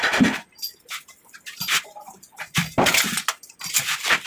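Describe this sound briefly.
Knocks and taps on a large ceramic wall tile as it is set into place.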